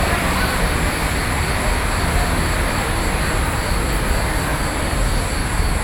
In the bottom of the track, Environmental Noise, Sony PCM D50 + Soundman OKM II